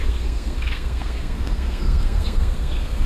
大埤池產業道路, Dawu Township - Bird and Dog
Mountain Settlement, Bird call, Traffic sound, Dog barking
Binaural recordings, Sony PCM D100+ Soundman OKM II